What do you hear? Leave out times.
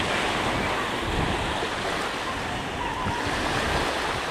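Small waves washing up and breaking on a sandy shore, with wind buffeting the microphone.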